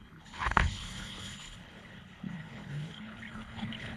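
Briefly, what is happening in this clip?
A diver breathing through a scuba regulator underwater.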